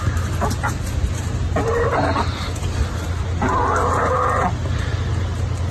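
Backyard hens calling: a short call about two seconds in and a longer one, about a second long, near four seconds in.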